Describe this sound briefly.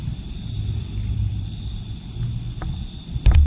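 Crickets chirping in pulsing trills that come and go in phrases, over a faint low hum with scattered small ticks.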